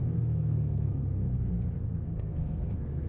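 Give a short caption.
Renault Megane RS turbocharged four-cylinder engine and Akrapovic exhaust under way.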